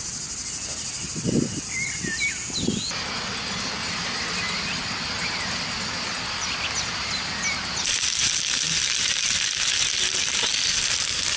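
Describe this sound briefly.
Countryside background with scattered bird chirps and a steady insect buzz, changing abruptly several times.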